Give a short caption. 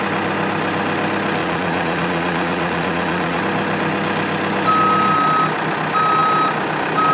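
2004 JCB 214 backhoe loader's diesel engine running under throttle while the machine moves.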